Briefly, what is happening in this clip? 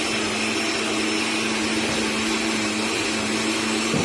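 Countertop blender blending chopped cucumber into a pepper purée: a few knocks and rattles first.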